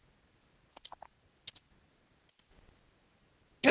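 A few faint computer mouse clicks, about a second apart, as dialog boxes are worked on screen, with a short louder sound near the end.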